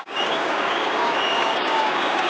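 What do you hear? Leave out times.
Large football stadium crowd: a steady din of many voices.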